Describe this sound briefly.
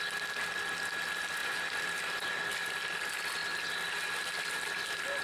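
Water running from a garden hose and splattering onto a cow and the muddy ground as the cow is washed, a steady hiss with many small splashes. A faint steady high tone sits underneath.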